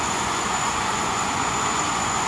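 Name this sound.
jet engine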